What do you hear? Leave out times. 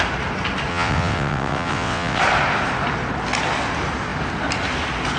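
Ice hockey play: skate blades scraping the ice in several short hissing bursts, with sharp clacks of sticks on the puck and a thud off the boards.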